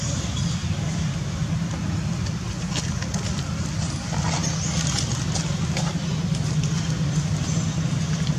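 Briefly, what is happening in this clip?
Steady outdoor ambience: a constant low hum of distant motor vehicles under murmuring background voices, with faint short high chirps every so often.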